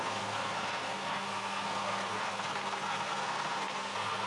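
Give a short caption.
Vermeer HG4000TX horizontal grinder working under load: a steady diesel-engine drone under a dense, continuous rushing noise of wood being ground, with the excavator that feeds it running alongside.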